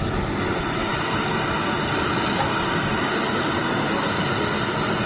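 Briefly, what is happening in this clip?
Backpacking gas-canister stove burning at full flame under a pot of water.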